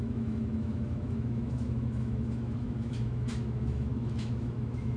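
Scania N280UB city bus's compressed-natural-gas engine, a five-cylinder 9.3-litre Scania gas engine, heard from on board, running with a steady low rumble as the bus drives along. A few brief clicks or rattles come through a little past the middle.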